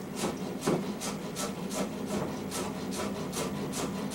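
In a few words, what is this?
scraping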